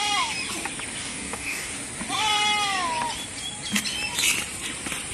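A goat bleating twice: a short call right at the start and a longer, wavering call about two and a half seconds in.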